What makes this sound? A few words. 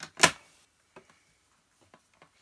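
vacuum cleaner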